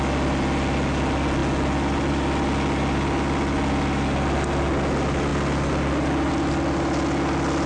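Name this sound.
boat engine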